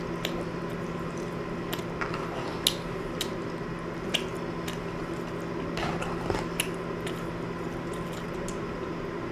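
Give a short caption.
Close-miked chewing of undercooked fettuccine Alfredo noodles, with small clicks of a fork against a bowl.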